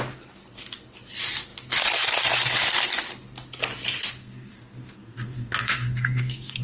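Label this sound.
beads pouring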